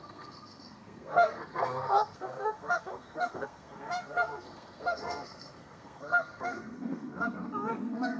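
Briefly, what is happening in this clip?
Canada geese honking.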